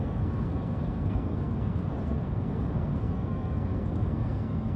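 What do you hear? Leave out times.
Cabin noise of the Shanghai Transrapid maglev train running at about 350 km/h and slowing.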